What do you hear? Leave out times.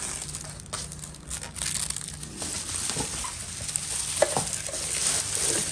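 Unboxing handling noises: plastic stretch film and bubble wrap crinkling and rustling, cardboard flaps shifting, and scissors cutting the wrapping. Scattered sharp knocks and clicks come from the hard plastic trays and the rotating base being handled.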